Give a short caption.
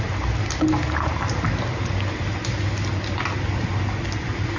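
A large stainless-steel pot of aşure (wheat, chickpeas and hazelnuts in liquid) being stirred with a plastic spoon: soft liquid stirring and scattered light clicks of spoon against pot.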